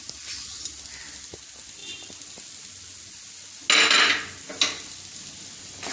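Moong dal halwa frying in ghee in a nonstick pan: a low, steady sizzle with faint ticks. About four seconds in comes a short loud noise, then a sharper click just under a second later.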